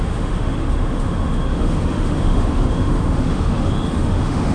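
Cars driving in a slow convoy: a steady low rumble of engines and tyres on the road.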